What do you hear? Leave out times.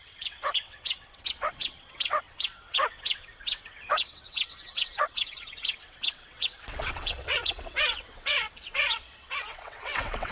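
Birds calling in a quick, dense run of sharp chirps and peeps, with a couple of short low rumbles in between.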